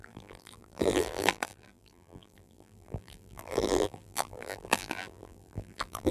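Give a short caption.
Close-up wet chewing of rice and curry eaten by hand.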